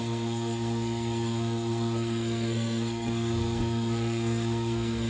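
Tattoo machine with a seven-round liner needle running with a steady, pitched electric buzz while it lines.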